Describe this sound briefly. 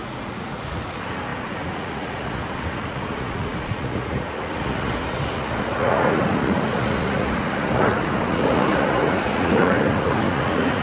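Jet airliner engines at takeoff power during climb-out: a loud, rough, crackling jet noise from an Embraer E-jet.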